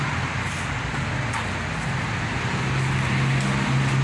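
A motor vehicle engine running close by over steady road traffic noise, its low hum growing louder in the second half.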